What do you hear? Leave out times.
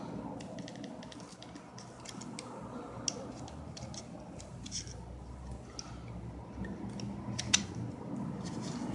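Scattered small metallic clicks and snaps of multitool pliers being worked by hand to pull a needle and thread through a sheath.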